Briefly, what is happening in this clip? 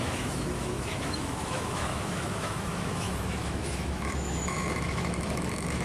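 Heavy diesel trucks and road traffic passing at close range: a steady low engine drone over tyre and road noise.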